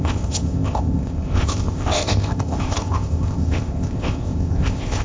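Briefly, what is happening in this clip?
Small handling sounds, light scrapes and rustles of a plastic spoon and a plastic sundae cup and of a sweatshirt sleeve, over a steady low hum in a parked car's cabin.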